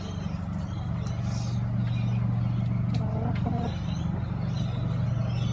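A steady low mechanical hum, like a motor running.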